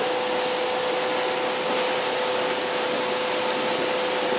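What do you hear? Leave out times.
MasterCraft ski boat's inboard engine running at a steady towing speed, a constant hum under the rush of wake water and wind.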